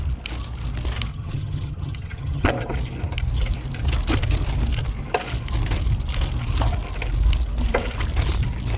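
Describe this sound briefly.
Steady low rumble of wind and handling noise on a handheld camera microphone while moving along a road, with scattered light clicks and ticks.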